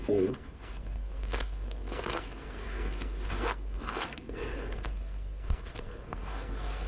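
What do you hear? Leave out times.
Long fingernails tapping and scratching on a wallet's faux-leather surface: irregular clicks and short scrapes, with a couple of sharper clicks.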